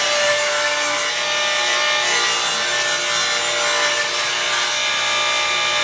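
Table saw running with a steady whine, ripping a narrow strip of wood off a board against the rip fence.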